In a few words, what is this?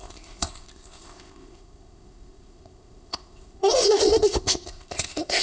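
laughter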